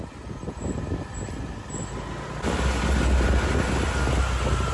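Wind buffeting the microphone over the engine and road rumble of a moving vehicle. The rumble gets louder after a cut about two and a half seconds in.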